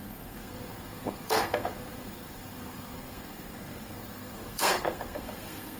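Two darts striking a Unicorn Eclipse Pro bristle dartboard about three seconds apart, each a sharp thud followed by a brief rattle.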